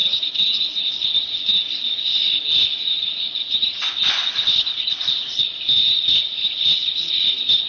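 A loud, steady high-pitched whine with brief crackling clicks over it.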